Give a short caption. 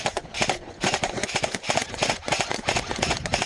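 Irregular sharp clicks and crunches: airsoft rifles firing scattered shots while players walk on gravel.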